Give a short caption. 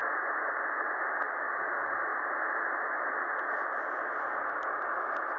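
Steady hiss of shortwave band noise from a Tecsun PL-990x receiver in LSB on the 40-metre band, with no voice on the frequency: the calling station has stood by to listen for replies.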